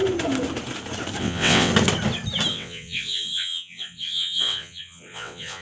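A young Shirazi pigeon beating its wings in a rapid flurry while held and let go. From about halfway in, a string of high, wavering bird chirps joins it.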